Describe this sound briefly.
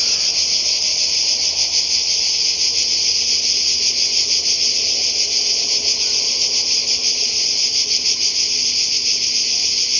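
Chorus of cicadas: a steady, high-pitched buzz without a break.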